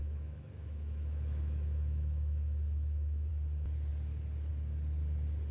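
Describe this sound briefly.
Steady deep rumble of a small boat's engine running, pulsing slightly.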